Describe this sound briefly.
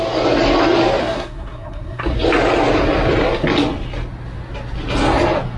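Loop roller being worked back and forth through wet, self-levelling urethane cement floor coating, a series of swishing strokes over a steady low hum.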